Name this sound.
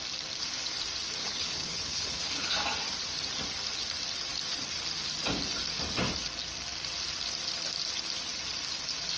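frying food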